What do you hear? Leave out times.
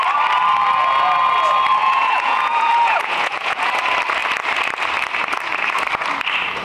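Live concert audience cheering, applauding and screaming.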